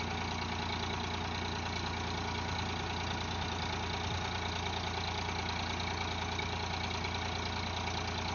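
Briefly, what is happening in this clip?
Sonalika DI 750 tractor's diesel engine running at raised revs while its hydraulics tip a sand-loaded trailer.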